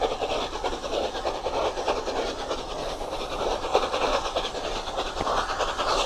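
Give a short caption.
The Flying Scotsman, an LNER A3 steam locomotive, and its train of coaches passing at a distance: a steady, fast rattling run of exhaust and wheel noise.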